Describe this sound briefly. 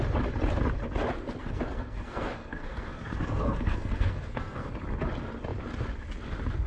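Mountain bike riding fast down a dirt forest trail: tyres rolling over earth and leaf litter, with continual rattling and knocks from the bike over roots and bumps.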